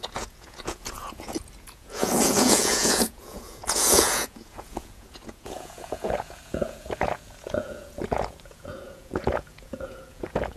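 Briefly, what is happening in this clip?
Close-miked eating sounds: several loud, crunchy bites and chewing of fried chicken.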